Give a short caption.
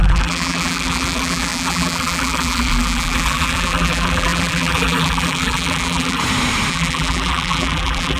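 Road traffic on rain-wet streets.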